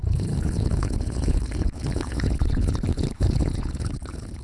Sound effects > Human sounds and actions
Sipping from a Cup of Tea
Sipping from the morning cup of tea and making as much noise as possible
cup, drink, liquid, sip, sipping, tea